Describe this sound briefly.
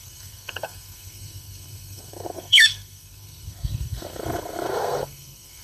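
Parrots giving loud calls, each rising and falling in pitch.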